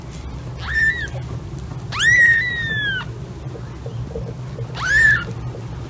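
Newborn kittens mewing: three thin, high-pitched mews, the middle one the longest and slowly falling in pitch.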